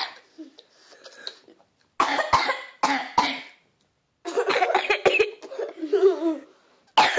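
A young girl coughing in several bouts: sharp coughs starting about one and a half seconds in, a longer run in the middle and a last cough near the end.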